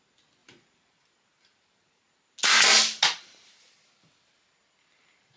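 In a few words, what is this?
nail gun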